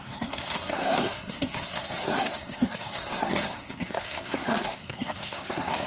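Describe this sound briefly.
Muddy water sloshing and splashing in a shallow flooded paddy field, as a plastic bucket scoops water and pours it out in a quick, irregular series of splashes.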